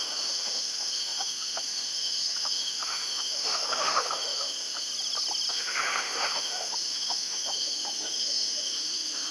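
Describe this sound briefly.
Night chorus at a waterhole: a steady, high, pulsing trill of insects.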